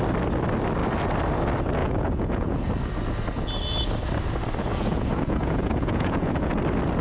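Wind buffeting the microphone over a motorcycle running steadily at road speed, heard from the pillion seat. A brief high tone sounds about three and a half seconds in.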